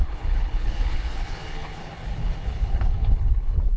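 Wind rumbling on the microphone, with a passing vehicle's noise swelling and then fading around the middle.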